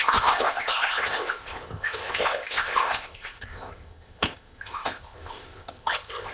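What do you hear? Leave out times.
Floodwater on a house floor sloshing and splashing in irregular bursts, as someone wades through it.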